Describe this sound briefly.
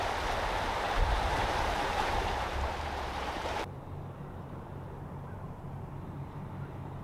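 Wind and water noise.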